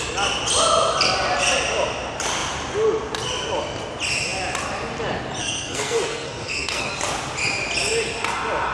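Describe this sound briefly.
Badminton rackets striking shuttlecocks back and forth in a fast defensive drill.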